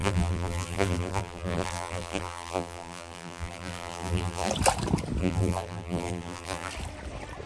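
Small waves lapping and splashing gently against the shore rocks in shallow water, with many small irregular splashes, while light wind rumbles on the microphone.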